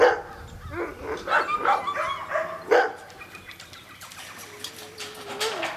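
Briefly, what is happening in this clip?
Dogs barking repeatedly in short barks.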